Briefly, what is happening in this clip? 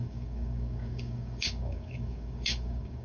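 Sparse, irregular sharp clicks of a screwdriver and hard plastic as the small screws holding a diecast truck to its plastic display base are undone, over a low steady hum.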